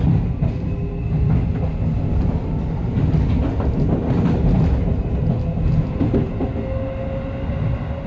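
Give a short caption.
Keio Line electric commuter train heard from inside the passenger car while accelerating: the traction motor whine climbs in pitch, over a steady rumble of wheels on rail, with a few sharp clacks as the wheels cross rail joints.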